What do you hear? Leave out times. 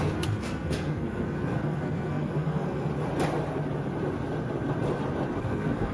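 Potato washing and peeling machine running steadily: a motor hum under a continuous rattle of potatoes tumbling and knocking through the machine.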